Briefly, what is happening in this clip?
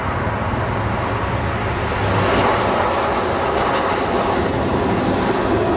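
Boeing 747-400 passing low on final approach with its gear down, the steady jet noise of its four engines at approach power.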